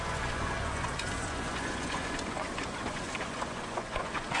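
Disc harrow and packer roller on a slurry tanker working stubble: a steady machine drone under many small clicks and knocks of soil and stubble thrown against the implement.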